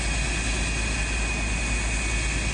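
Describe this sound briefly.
Canadair CF-104D Starfighter's J79 turbojet running steadily on the ground: a loud, even jet noise with a steady high whine and no change in power.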